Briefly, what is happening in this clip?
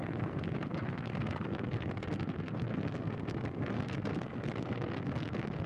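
Loud, steady wind rushing and buffeting the microphone, with constant crackling.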